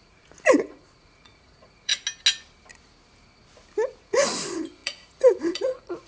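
A person crying: short, wavering whimpering sobs, a sharp cry that falls in pitch about half a second in, and a loud gasping breath past the middle, with a few small clicks in between.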